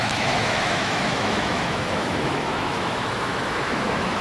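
Santiaguito lava dome's explosive eruption: a steady rushing roar from the rising ash-and-gas column, easing off very slightly.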